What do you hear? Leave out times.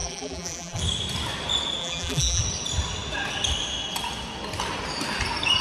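Badminton doubles rally: sharp racket strikes on the shuttlecock, with short high shoe squeaks and thudding footsteps as the players move on the court.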